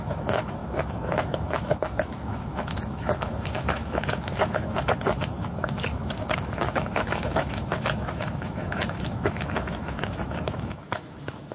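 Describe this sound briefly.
Close-up crunching and chewing of chalk pieces mixed into a clay paste, eaten off a spoon: a quick run of sharp crunches.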